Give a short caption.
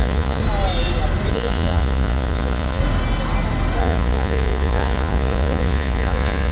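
A heavy vehicle engine running steadily under indistinct voices.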